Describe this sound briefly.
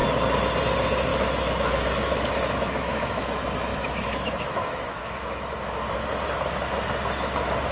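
Heavy diesel earthmoving machinery running steadily under work, a continuous engine drone with a few short dips in level.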